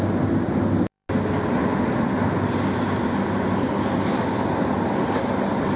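Steady din of construction-site machinery with a low hum, broken by a brief silent gap about a second in.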